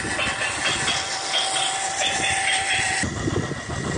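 Toy train running on plastic track: a steady whine with a soft rhythmic pulse about three times a second. About three seconds in it changes abruptly to a louder, lower rumble.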